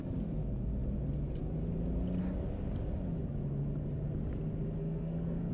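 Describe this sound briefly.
BMW 530d's 3.0-litre turbodiesel straight-six with a straight-piped exhaust, heard inside the cabin while accelerating from a rolling launch through the gears.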